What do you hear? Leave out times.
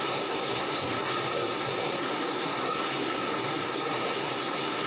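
Small electric-motor-driven cattle feed pellet mill running steadily while pressing pellets, a continuous mechanical hum with a few steady whining tones.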